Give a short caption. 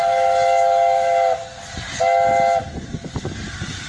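LNER A4 Pacific steam locomotive's three-note chime whistle sounding one long blast.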